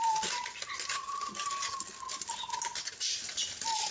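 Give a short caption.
Aluminium foil crinkling and crackling as it is handled and folded in the hands, with a person whistling a wandering tune over it in short, gliding phrases.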